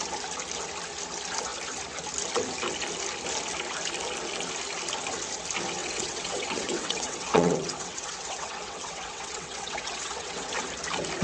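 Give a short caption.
Water running and trickling steadily.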